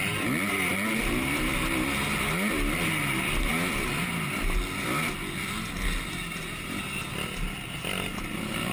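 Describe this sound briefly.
Motocross bike engine revving hard, its pitch climbing and dropping over and over as the rider accelerates, shifts and backs off, heard from on the bike itself.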